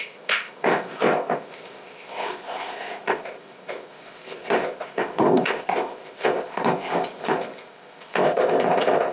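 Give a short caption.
Workbench handling noises while syntactic dough is worked into an epoxy mold shell: irregular clicks and knocks of tools and a wooden stick picked up and set down, with several longer stretches of scraping and rubbing.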